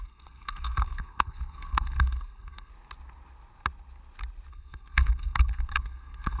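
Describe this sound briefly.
Mountain bike descending a rough, rocky dirt trail: a steady clatter of tyres and frame over stones, with frequent sharp knocks and rattles, under a low rumble of wind on the microphone.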